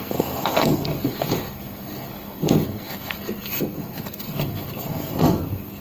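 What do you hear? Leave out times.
Close handling noise: cloth rubbing over the microphone, scattered clicks and a sharp knock.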